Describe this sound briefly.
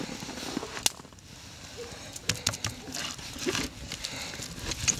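Hands patting and pressing coated pike fillets on a wooden cutting board: soft rubbing and crackling, with scattered sharp taps of fish and fingers against the board.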